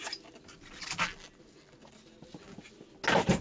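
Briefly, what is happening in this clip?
Cardboard box and foam insert handled with gloved hands: scattered scrapes, rustles and light taps.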